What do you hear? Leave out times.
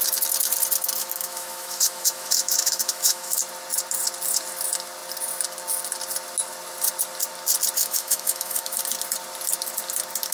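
Carving knife and hook knife shaving a wooden spoon by hand.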